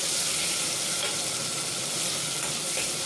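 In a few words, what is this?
frying food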